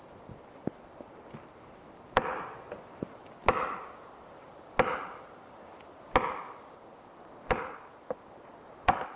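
Felling wedge being driven into the back cut of a standing tree: six hard blows about every second and a half, starting a little over two seconds in, each a sharp crack with a short ring.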